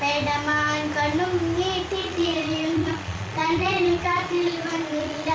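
A young girl singing solo, holding long notes that waver slightly in pitch, with brief breaths between phrases.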